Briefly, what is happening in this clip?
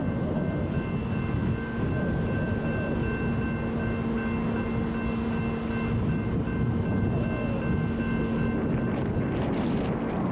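Fire hose stream spraying water onto burning scrap metal in a railroad gondola car: a steady rushing hiss, with an engine running under it as a steady hum and wind on the microphone.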